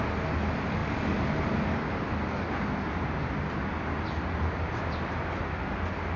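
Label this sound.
background noise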